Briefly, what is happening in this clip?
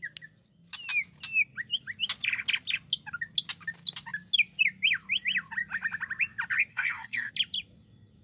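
White-rumped shama singing in bursts: a long held whistle.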